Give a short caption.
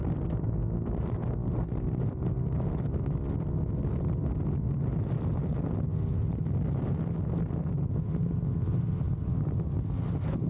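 BMW G310RR's single-cylinder engine running steadily through an aftermarket exhaust while the bike is ridden, its note slowly falling and rising again a couple of times. Wind buffets the microphone throughout.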